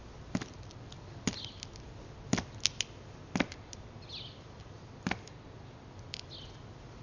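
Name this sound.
footsteps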